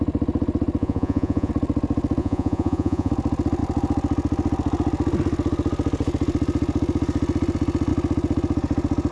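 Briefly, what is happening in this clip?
A vehicle engine running steadily at constant revs, loud and close, with no revving.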